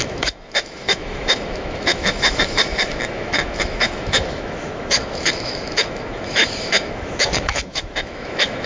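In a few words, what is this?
zipline pulley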